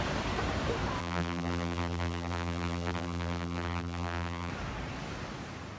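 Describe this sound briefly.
Small waves breaking and washing up a sandy shore.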